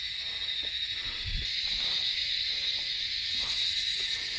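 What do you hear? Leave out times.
A steady, shrill chorus of forest insects, a continuous high buzz, with faint scattered ticks and a few low thumps beneath it.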